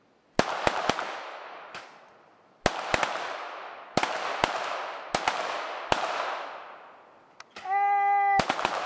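Several .22-calibre pistols firing a timed series of rapid shots in irregular clusters, each crack followed by a long echo. A brief steady tone sounds about seven and a half seconds in.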